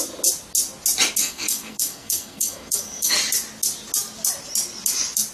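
Steel balls of a Newton's cradle clacking against each other in a steady rhythm, about three clacks a second, slowly getting softer as the swing dies down after the cradle was knocked into motion.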